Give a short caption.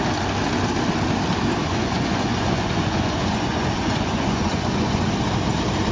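Yanmar AW70V rice combine harvester running steadily while it cuts rice: its diesel engine together with the cutting and threshing machinery.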